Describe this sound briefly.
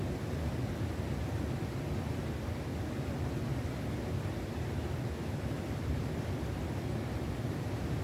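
Steady noise of a trout river's flowing water.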